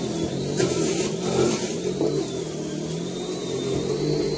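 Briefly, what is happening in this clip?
Garland Roll & Comb 302W electric lawn scarifier running: a steady motor hum with a thin high whine that wavers slightly, and a few brief clicks.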